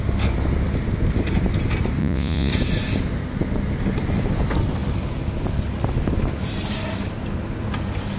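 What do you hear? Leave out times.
Komatsu tracked log processor running: steady diesel engine and hydraulic drone, broken by about six short, high-pitched bursts as the harvester head's saw cuts through logs.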